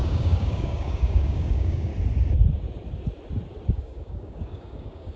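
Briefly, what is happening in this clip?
Wind gusting on the microphone, over the faint sound of a Lexus GX470 SUV driving slowly through snow.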